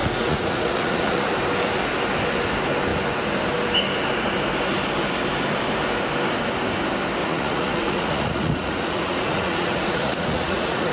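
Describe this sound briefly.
Class 390 Pendolino electric multiple unit passing along the platform, with a steady rumble and hiss of wheels on rail and faint steady motor tones.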